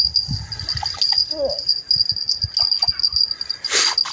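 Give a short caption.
A steady, high-pitched insect chirring, as of a cricket or bush-cricket in the grass, with scattered knocks and rustles of handling.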